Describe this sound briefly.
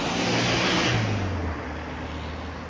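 A car passing close by.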